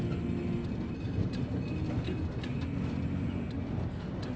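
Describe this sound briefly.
Steady low rumble of a moving gondola cable car heard from inside the cabin.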